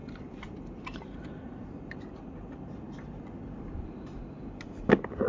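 Handling noise from a 1/18 scale diecast model car being handled by hand: faint scattered small clicks, then a louder brief clatter of knocks and rustling near the end.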